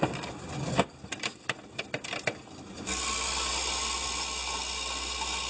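Coins clicking and clattering as they are pushed into a coin-counting machine's slot. About three seconds in, the machine's motor starts and runs with a steady whir and low hum as it counts the coins.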